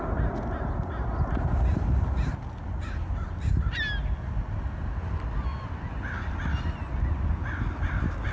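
A flock of birds calling, with repeated short, high, falling cries over a steady low rumble. A louder rush of low noise comes in near the end.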